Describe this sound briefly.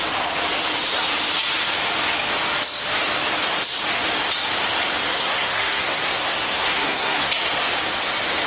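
Automatic facial tissue production line running: steady machine noise from the packing machinery and pack conveyor, with faint clatter.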